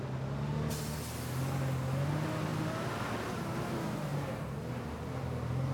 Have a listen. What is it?
Sound effects > Vehicles
Camion recolector de basura en la noche, grabado en barrio arguello. Use MKH416 y SoundDevices mixpre3 ----------------------------------------------------------------------------------------------------------------------- Garbage truck at night, passing through the Argüello neighborhood (cordoba, argentina). I used the MKH416 and SoundDevices Mixpre3.